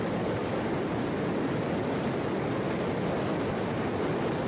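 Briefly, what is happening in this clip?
Onboard sound of a Mini Talon RC plane in flight: a steady rush of wind and the spinning propeller driven by its Sunnysky 2216 brushless electric motor.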